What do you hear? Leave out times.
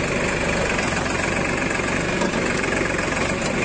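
Escort tractor's diesel engine running steadily under load while pulling a mounted disc plough through the soil.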